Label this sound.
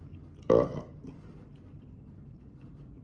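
burp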